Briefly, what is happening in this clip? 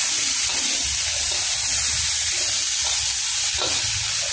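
Shredded jackfruit sizzling in hot oil in a wok while a spatula stirs it, scraping and tapping against the pan at irregular moments over a steady frying hiss.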